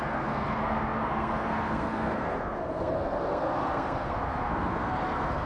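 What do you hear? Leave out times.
Road traffic on a dual carriageway: heavy lorries and cars passing, with an even rush of tyres on the road and a low diesel engine drone that comes and goes as the trucks approach.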